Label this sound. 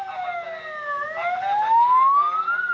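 siren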